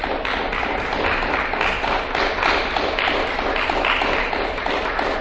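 Audience applauding: a faint, dense patter of many hands clapping.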